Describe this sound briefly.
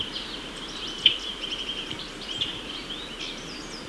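Songbirds calling around a wooded pond: many short chirps and trills over a steady high-pitched hum.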